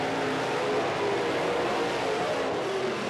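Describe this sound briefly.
Dirt-track modified race cars running at race speed, several engines heard together, their pitch rising and falling as the cars circle the oval.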